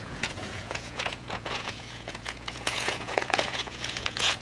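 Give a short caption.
Paper envelope being pulled open along its glued seams by hand: irregular crinkling and rustling of stiff paper with many short crackles as the glue lets go.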